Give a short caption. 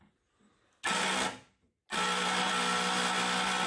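Electric drill working at a screw in a cast iron coffin lid: a short burst.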